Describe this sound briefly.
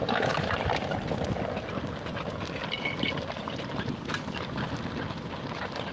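Open wood fire of sticks and twigs crackling and popping under a cooking pot, with scattered sharp snaps. A few louder knocks stand out.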